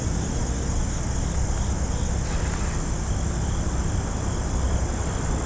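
Steady high-pitched chirring of insects, over a low rumble.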